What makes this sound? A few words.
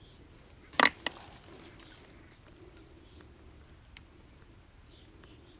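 footsteps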